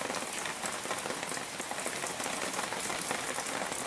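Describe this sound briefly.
Steady rain falling on rattan leaves.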